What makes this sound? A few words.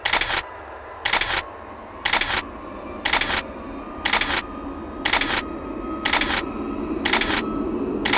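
camera shutter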